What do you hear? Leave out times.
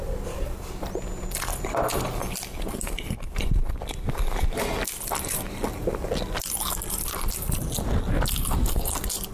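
Close-up chewing and biting of large pan-fried dumplings, with irregular moist mouth sounds and crunchy bites.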